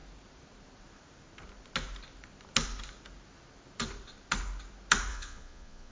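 Scattered keystrokes on a computer keyboard, about seven separate clicks at irregular intervals of roughly half a second to a second.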